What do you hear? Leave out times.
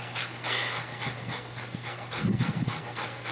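A dog panting faintly in a quick, even rhythm.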